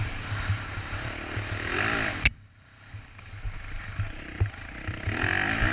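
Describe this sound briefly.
Motocross dirt bike engine revving up and down as it is ridden along the track, heard from the rider's helmet camera with constant wind rumble on the microphone.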